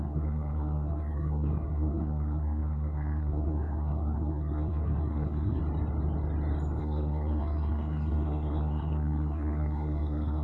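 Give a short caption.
Indian Railways electric locomotive running, heard as a steady low hum with a fixed-pitch drone and a noisy rush over it.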